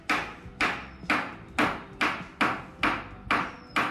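A hammer striking wood in steady, evenly spaced blows, about two a second, nine blows in all. The work is on a wooden door frame that woodworm has eaten through.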